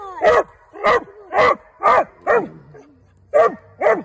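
Treeing cur hound barking treed, nine short barks about two a second with a pause of about a second near the middle: the dog's signal that it has a raccoon holed up in the tree.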